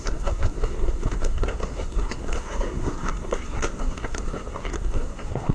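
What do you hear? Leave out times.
Close-miked biting and chewing of soft, glazed meat, with many short wet mouth clicks and smacks throughout.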